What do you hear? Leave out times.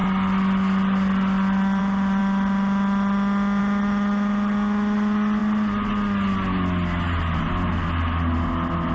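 1977 Lola T440 Formula Ford's 1600 cc Ford Kent four-cylinder engine heard onboard at full race pace. It holds steady high revs.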